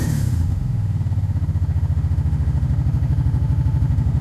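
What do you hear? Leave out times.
Kawasaki Brute Force 750 ATV's V-twin running through its stock factory exhaust tip.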